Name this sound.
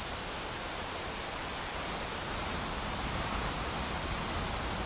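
wind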